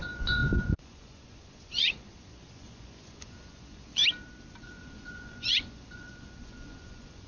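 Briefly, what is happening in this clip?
Small songbirds calling.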